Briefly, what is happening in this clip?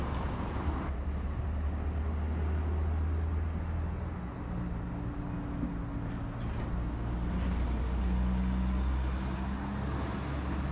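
City street traffic with buses passing: engines running and tyres on the road.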